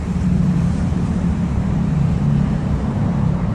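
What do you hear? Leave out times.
Diesel locomotive's engine running as a train approaches from a distance: a steady low hum under a rushing noise.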